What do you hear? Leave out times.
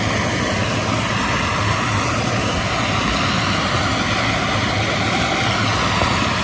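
Small creek cascade tumbling over boulders: a steady rush of water.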